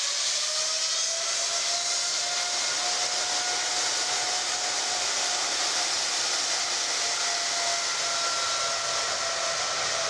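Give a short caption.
Boeing 777-300ER's GE90 turbofan engines spooling up for takeoff.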